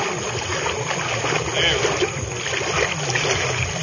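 Soft, steady sound of water around a small boat with faint distant voices.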